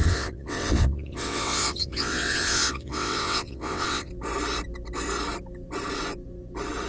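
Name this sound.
barn owl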